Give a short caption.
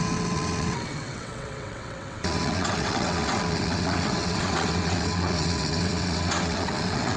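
Hitachi Zaxis 200 hydraulic excavator's diesel engine running steadily under working load as it handles logs with its grapple.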